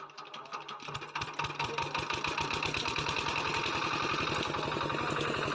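Small stationary engine that drives the sugarcane crusher by a flat belt, started by hand: it catches about a second in, with loud separate firing strokes that come quicker and quicker until it settles into a steady run.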